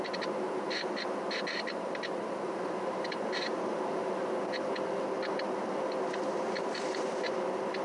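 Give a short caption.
Steady running and road noise of a car being driven, with a constant hum.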